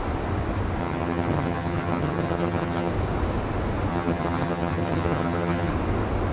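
Ocean surf breaking and washing among the rocks of a boulder shore: a steady low rumble of waves with a hiss of foam over it.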